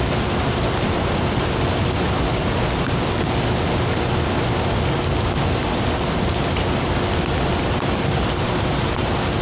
Muhlenberg College Hillel, West Chew Street, Allentown, PA, USA - Muhlenberg College Prosser Entrance
Recorded at the entrance to a Freshman dorm building, it was raining.
2 December, 20:30